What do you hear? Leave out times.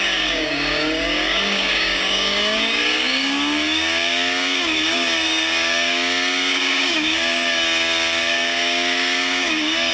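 Motorcycle engine on a drag strip run.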